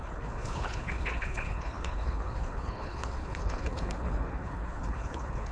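Outdoor ambience: a steady low rumble with scattered sharp ticks, and a short bird twitter about half a second in.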